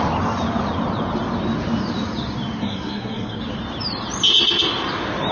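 Caged towa-towa (chestnut-bellied seed finch) singing: a run of quick, falling high chirps over steady background noise, with a short, much louder burst of high sound about four and a half seconds in.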